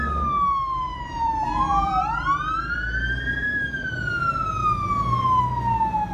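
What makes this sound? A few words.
fire engine siren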